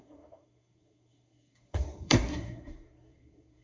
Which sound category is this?
Sound effects > Objects / House appliances